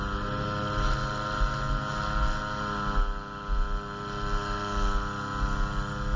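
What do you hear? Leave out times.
String trimmer engine running at high speed while edging grass along concrete borders.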